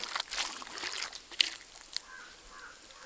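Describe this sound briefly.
Hands smearing and patting wet spice paste onto the scored skin of a large whole fish on a banana leaf.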